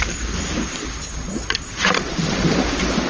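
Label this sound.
campfire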